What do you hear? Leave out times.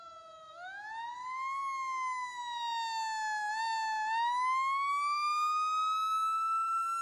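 Fire engine siren wailing in long, uneven rising and falling glides as the truck approaches.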